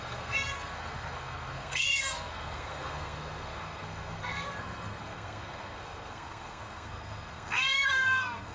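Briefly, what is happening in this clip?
A domestic cat meowing repeatedly: about five meows.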